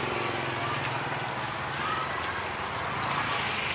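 Busy street-food stall ambience: a steady hiss over a low hum, with faint voices in the background.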